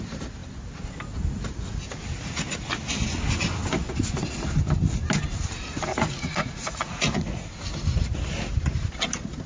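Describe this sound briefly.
Scattered clicks and light knocks from hands working on a car door's exterior release cable and latch parts.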